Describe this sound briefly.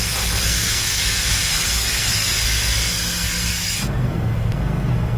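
Steel toe clamps and fixturing hardware clinking and tapping against a steel machine table.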